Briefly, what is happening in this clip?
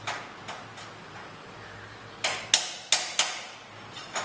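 A hammer striking a chisel to drive the worn steel bearing races out of a Suzuki GS150 motorcycle's steering head. The sharp metallic strikes each ring briefly and come in irregular groups of two to four. The blows are tapped in turn around the race because it is a tight fit in the head tube.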